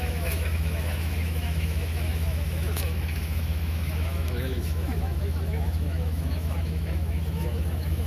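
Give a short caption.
Steady low drone of a boat engine, heard from aboard, running evenly throughout, with faint voices chattering over it.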